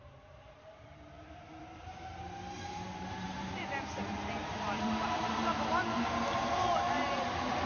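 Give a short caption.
Double-deck electric suburban train passing on the adjacent track.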